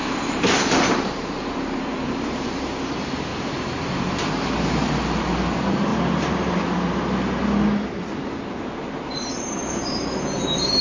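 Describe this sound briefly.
Cabin sound of a 1992 Flxible Metro transit bus under way: its Cummins L10 inline-six diesel and Voith automatic transmission run steadily.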